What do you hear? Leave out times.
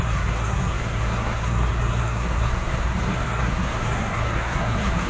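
Diesel engine of a Mitsubishi Fuso truck running steadily as the truck drives, heard from inside the cab.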